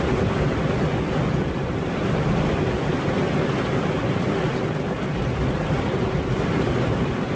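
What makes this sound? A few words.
rain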